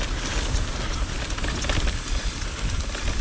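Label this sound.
wind noise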